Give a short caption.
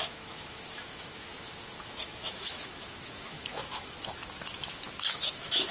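Small dog panting in quick, rhythmic breaths.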